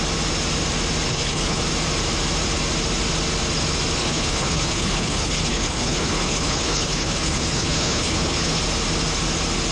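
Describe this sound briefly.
Helicopter engine and rotor running steadily: a constant heavy drone with a steady low hum and a thin high whine, the level never changing.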